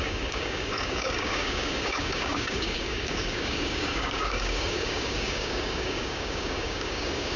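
A dirt bike being handled on a steep rocky trail: scattered knocks and scrapes against stones over a steady low rumble, with a brief swell in the rumble about four seconds in.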